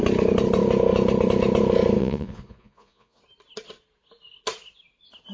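Stihl 041AV 61cc two-stroke chainsaw running under load in a conifer log, then the engine dies away and stops about two and a half seconds in. A couple of sharp knocks follow, and birds chirp faintly near the end.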